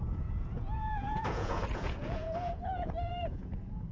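Wind rushing over the microphone of a moving roller coaster train, with riders letting out short high-pitched screams and yells about a second in and again between two and three and a half seconds in.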